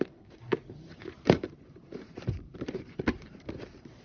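Plastic VHS clamshell case handled and turned over by hand: scattered clicks, knocks and rustles, with the loudest knocks near the end.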